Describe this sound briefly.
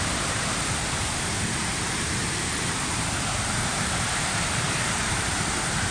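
Waterfall rushing: a steady wash of falling water that grows gradually louder over the stretch.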